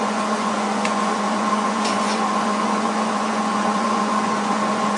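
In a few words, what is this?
MIG welder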